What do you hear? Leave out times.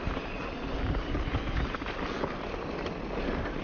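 Mountain bike riding fast downhill on a rocky dirt trail: wind rumbling on the handlebar-mounted microphone and tyres crunching over gravel and stones, with frequent clicks and knocks from the bike as it bounces over the rough ground.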